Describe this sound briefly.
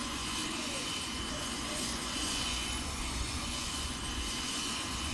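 Light single-engine turbine helicopter running on the ground with its rotors turning: a steady turbine whine over a heavy low rumble.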